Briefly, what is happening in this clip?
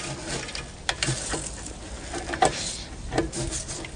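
Scattered light clicks, taps and rubbing as gloved hands work a carburetor and its choke linkage loose from a Cummins Onan QG 4000 RV generator's engine.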